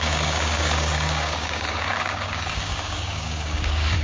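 Electric ducted fan of an E-flite F-16 Falcon 64mm RC jet running steadily at low taxi power.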